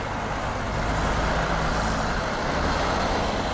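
Motor scooter cruising in city traffic: a steady engine hum under a constant rush of road and traffic noise.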